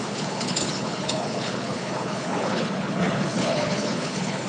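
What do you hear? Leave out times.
Hyundai crawler excavator working a pile of demolition rubble, heard from some way off: its diesel engine runs steadily.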